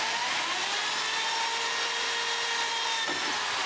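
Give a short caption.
Electric drill boring a hole through a go-kart's engine mounting plate.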